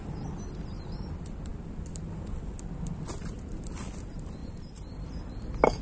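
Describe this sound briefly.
Wood fire crackling in a stone campfire hearth, with light footsteps on dry leaves.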